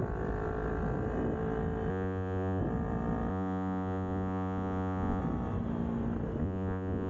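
Kawasaki Ninja 250R's parallel-twin engine running on the move, its pitch shifting with the throttle and climbing slowly near the end.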